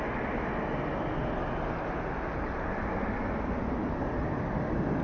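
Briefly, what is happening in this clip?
Steady rushing jet noise of a Boeing 787-8 airliner, swelling slightly now and then.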